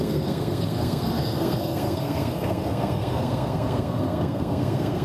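Loud, steady engine rumble of a pulling vehicle under power, with a faint high whine above it.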